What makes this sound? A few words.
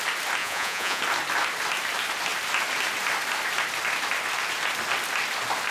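applause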